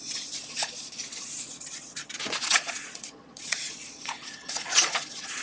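Pages of a spiral-bound paperback being turned and smoothed flat by hand: a few short papery rustles and light taps.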